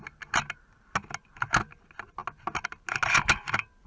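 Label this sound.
gun handling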